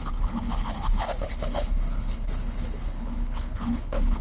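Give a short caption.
Graphite pencil scratching on sketchbook paper: faint, irregular drawing and shading strokes.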